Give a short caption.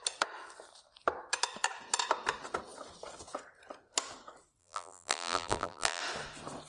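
A screwdriver prying and scraping against the plastic mounts of a BMW X7 LED headlight's inner LED projector, with many irregular clicks, clacks and rattles of plastic and metal as the bracket is worked loose and popped off.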